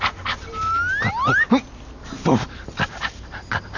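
A dog panting in short breaths, with a slide whistle gliding upward twice about a second in and sliding back down a little later.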